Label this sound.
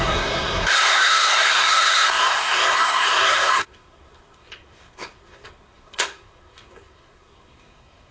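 drill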